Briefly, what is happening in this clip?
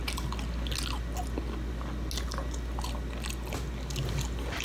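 A person chewing and biting into breaded fried fish, with many short crunches of the breading.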